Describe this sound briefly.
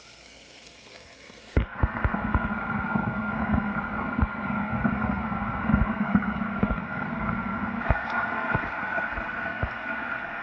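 Water recorded through an iPhone 7's microphone while it is submerged in a bathtub, muffled as heard underwater.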